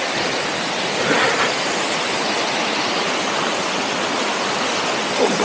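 Steady rush of water falling from the 85-metre Bovska Skaklya waterfall.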